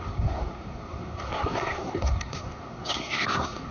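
Glossy paper pages of a photobook being turned and handled: soft rustling with a few light taps, and a louder page-turning rustle about three seconds in.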